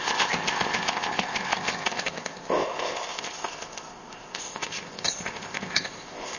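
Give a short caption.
Hand-cranked Singer 99K sewing machine stitching through denim: a fast, even run of mechanism clicks that grows faster and louder.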